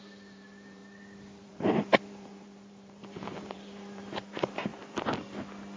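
Steady electrical hum with a faint high whine that stops about a second in. A loud knock comes about one and a half seconds in, followed by a run of scattered clicks and knocks.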